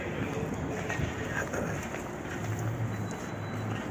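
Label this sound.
street traffic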